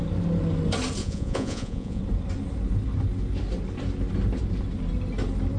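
Hydraulic excavator's diesel engine and hydraulics running steadily under load, heard from inside the cab. Two sharp clanks come about a second in, and smaller knocks of soil and rocks falling follow as the bucket empties into a dump truck's bed.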